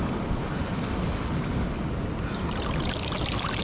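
Wind buffeting the microphone over water washing around the rocks. Light splashing comes in during the last second or so.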